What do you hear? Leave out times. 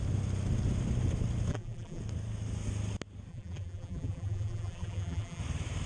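Motor scooter engine running while riding, under a steady rush of wind and rain noise. The sound cuts off and restarts abruptly several times.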